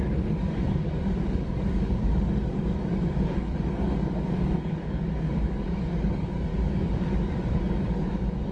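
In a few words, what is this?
freight train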